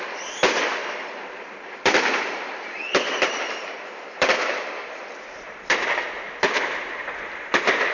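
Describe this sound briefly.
Aerial fireworks shells bursting.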